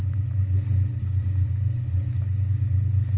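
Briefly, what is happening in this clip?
Passenger ferry's engines running underway with a steady, unbroken low drone, with a few faint clicks on top.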